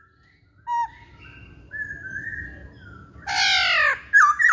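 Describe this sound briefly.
A caged masked laughingthrush (poksay Hongkong) singing loudly: phrases of fast, repeated whistled notes broken by short pauses.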